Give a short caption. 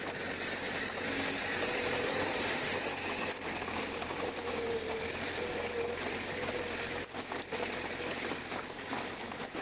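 Komatsu D31P crawler bulldozer's diesel engine running steadily while working, with rapid clattering and rattling from the machine throughout and the engine note rising a little now and then.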